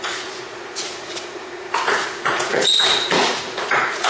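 Table tennis rally: the ball clicking off the paddles and bouncing on the table in quick hits about half a second apart, starting about two seconds in after a single click near the start. A short high squeak comes about three seconds in.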